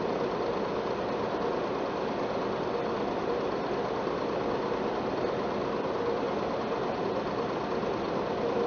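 Film projector running: a steady mechanical whir with a constant mid-pitched drone.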